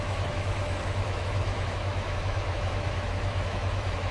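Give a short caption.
Steady low mechanical hum with an even hiss and a faint constant whine, unchanging throughout.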